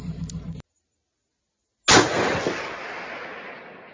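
A single shot from a .280 Ackley Improved rifle, sharp and loud, followed by a long rolling echo that dies away over about two seconds.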